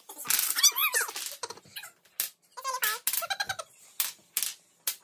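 Coloured toy blocks set up like dominoes toppling and clattering onto a wooden floor, a string of sharp clacks. High, wavering squeals come in between, about half a second in and again around two and a half seconds in.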